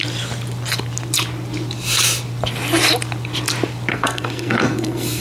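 Chewing and mouth sounds of someone eating candy close to the microphone: scattered small clicks and wet smacks.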